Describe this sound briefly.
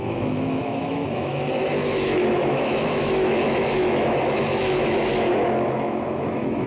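Stock Car Brasil race cars' V8 engines passing at racing speed one after another. The engine sound is loud and continuous.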